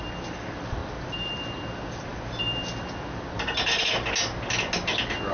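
Small metal bolts and hardware clinking and clicking against each other and against a steel handle bracket as they are handled and fitted. There is a quick flurry of light metallic clinks in the second half, after a few faint high ringing tones.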